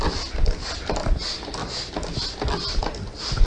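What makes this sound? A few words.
spray bottle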